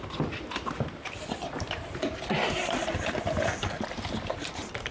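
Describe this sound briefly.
A puppy licking and gnawing at a frozen popsicle: irregular wet licking and smacking clicks.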